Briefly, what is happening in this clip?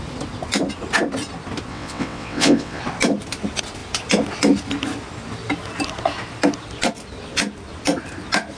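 Meat cleaver chopping pork ribs into chunks on a thick wooden chopping block.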